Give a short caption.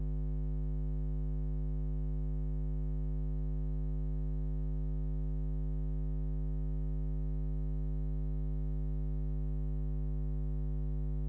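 Steady low electrical hum with many overtones.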